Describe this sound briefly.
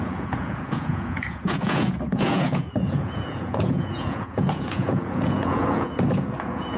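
Irregular knocks and clicks of hand-tool work on a car's plastic underbody access panel, its fasteners being undone with a 10 mm socket.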